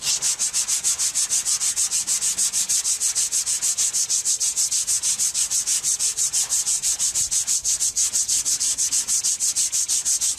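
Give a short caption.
Sandpaper rubbed by hand over hardened body filler on a car fender: dry sanding in quick, even back-and-forth strokes.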